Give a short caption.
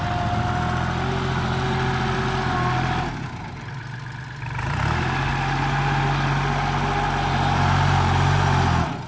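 Kubota farm tractor's diesel engine working under load as it pushes soil with a front dozer blade.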